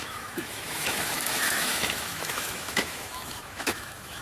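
Four sharp chopping blows of steel hand tools, a machete and a hoe, striking cassava stems and the soil around the roots, spaced about one to two seconds apart.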